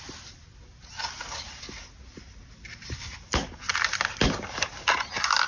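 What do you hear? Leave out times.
Plastic packaging bags crinkling and tearing as the trail camera's accessories are unpacked, with scattered clicks and knocks of small parts set down on a wooden tabletop.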